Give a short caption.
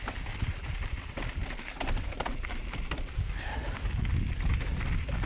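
Mountain bike clattering and rattling over loose rock and gravel on a fast descent, with many sharp irregular knocks from the tyres and frame over the stones. A steady low rumble of wind buffets the helmet-mounted action camera's microphone.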